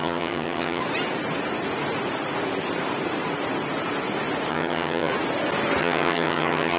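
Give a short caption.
Heavy tropical rain falling steadily, a continuous even hiss of rain on puddles and grass.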